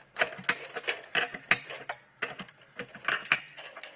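Irregular light metallic clicks and taps from plumbers' hand tools: a spanner on the water heater tank's brass fittings and a steel tape measure against copper pipe.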